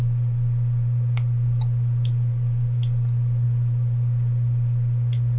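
Computer mouse clicking about half a dozen times, irregularly, over a steady low hum.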